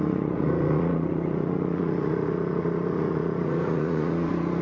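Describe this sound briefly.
Pit bike engine running at low, steady speed as it is ridden slowly.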